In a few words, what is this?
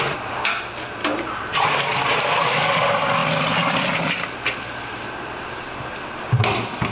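pouring water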